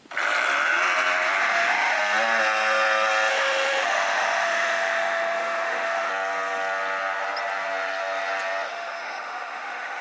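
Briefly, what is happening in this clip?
Radio-controlled model yacht's electric motors starting with a whine.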